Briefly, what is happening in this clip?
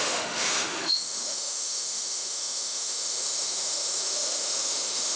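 CNC turning center U-drilling a spinning stainless-steel bar with an 18 mm insert drill under flood coolant.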